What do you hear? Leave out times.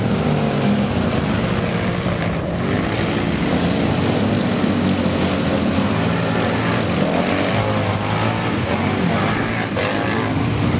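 Several ATV engines revving up and down, their pitches rising and falling over one another as the quads plough through shallow water. The water splashes and sprays around them.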